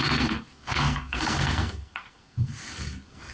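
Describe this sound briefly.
Small paint roller rolling back and forth over a cupboard door in quick rubbing strokes.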